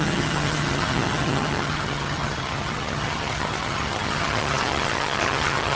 大仁街, Tamsui District - Thunderstorm coming
Thunderstorm coming
Zoom H2n Spatial audio
New Taipei City, Taiwan